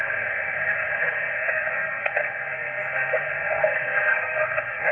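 Yaesu HF transceiver receiving upper sideband on the 20-metre band while being tuned down the dial: a steady hiss of band static, cut off above about 3 kHz by the receiver's passband. From about two seconds in, short wavering, garbled tones drift through the noise as the dial passes signals, with band conditions poor.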